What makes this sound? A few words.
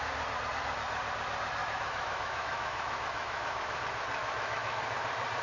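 motorcycle engine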